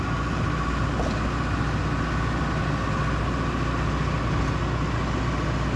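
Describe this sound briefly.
Bulldozer's diesel engine running steadily under way.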